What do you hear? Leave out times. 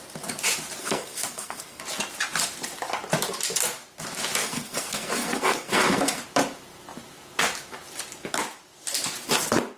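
Cardboard box being unboxed by hand: plastic packing strap cut and pulled off, box flaps opened and a spool of power wire lifted out. A busy run of sharp snaps, clicks and scrapes with cardboard rustling.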